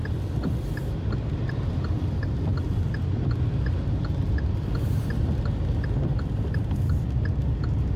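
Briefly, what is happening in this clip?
Steady road and engine noise inside a moving car.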